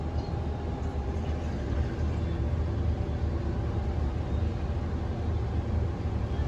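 Steady low rumble with a faint hiss over it.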